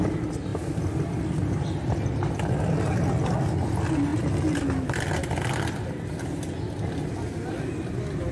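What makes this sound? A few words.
street ambience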